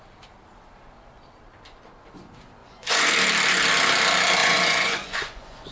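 A cordless power driver runs in one loud, buzzing burst of about two seconds, starting about two and a half seconds in, backing out a screw that fastens the load's bracing to the shipping container's wooden floor.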